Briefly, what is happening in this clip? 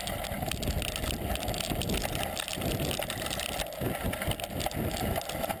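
Mountain bike riding fast down a rough dirt singletrack, heard from a camera on the rider: a loud, constant rumble of tyres and wind with frequent rattling knocks as the bike hits rocks and roots.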